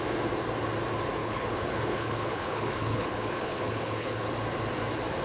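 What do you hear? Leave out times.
Norfolk Southern SD40E helper locomotives shoving a loaded coal train up a grade, their turbocharged EMD diesels screaming at full throttle: a loud, steady sound with a constant high whine over a low hum.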